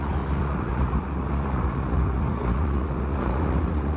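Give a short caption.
Several North American T-6 Texan trainers taxiing, their Pratt & Whitney R-1340 nine-cylinder radial engines running steadily at low taxi power with propellers turning.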